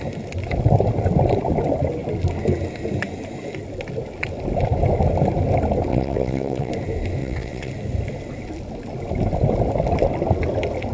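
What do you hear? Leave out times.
A scuba diver breathing through a regulator underwater.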